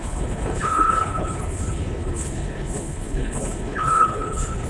Via De Fin, Trieste, Italy - night ambience, owl
night ambience
(SD702, AT BP4025)
7 September